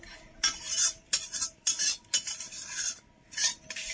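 A spoon scraping and clinking against a cooking pot in repeated strokes about two a second, as cooked chicken curry is spooned out of the pot.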